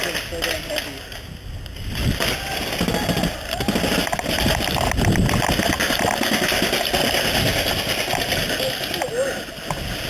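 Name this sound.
voices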